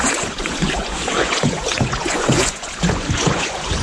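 Kayak paddling on a lake: paddle blades dipping and water splashing and lapping against the kayak hulls in irregular splashes, the sharpest about two seconds in, over a low wind rumble on the microphone.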